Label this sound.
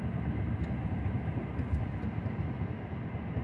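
car road noise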